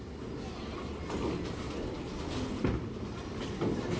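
Bowling balls rolling down wooden alley lanes with a steady low rumble, and a sharp knock near the end as a ball is released and lands on the lane.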